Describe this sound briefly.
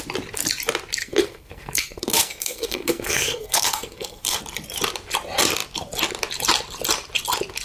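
Chewing tanghulu, fruit coated in a hard, glassy sugar shell: dense, irregular crunching and cracking of the candy shell.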